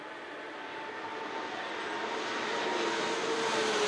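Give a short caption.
Race car running at speed on a wet track, growing louder as it comes closer.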